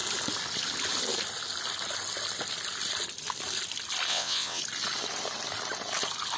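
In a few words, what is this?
running water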